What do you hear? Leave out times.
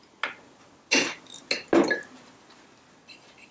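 Metal hand tools clicking and clattering while a socket wrench is worked on an engine's oil pressure relief valve.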